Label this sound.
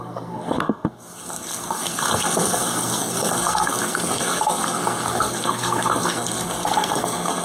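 water tap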